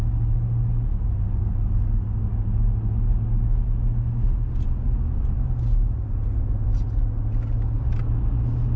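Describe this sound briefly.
Car engine and tyre noise heard from inside the cabin while driving at highway speed: a steady low drone whose pitch steps a few times.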